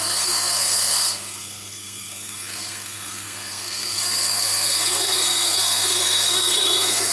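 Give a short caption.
Hot air rework station blowing a steady hiss of hot air onto a small IC on a phone circuit board, melting the solder paste so the chip seats itself.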